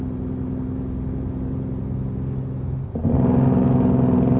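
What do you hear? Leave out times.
Western Star truck's diesel engine heard from inside the cab, running loud under load in three long spells.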